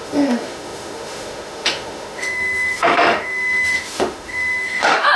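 A kitchen appliance's steady hum stops about two seconds in, and the appliance then sounds three long, high beeps. A wooden rolling pin knocks a few times on a floured wooden table, and a child starts singing near the end.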